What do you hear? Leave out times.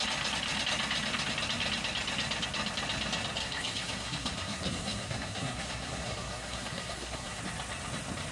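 Caterpillar earthmovers on sand, a D6T crawler dozer and a 966M wheel loader, their diesel engines running under a rapid, even clatter.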